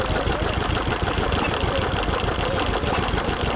Static engine ... Wolseley WD2 1947 engine ... last used on an agricultural lifter for moving bales ...
York, UK, 25 July 2017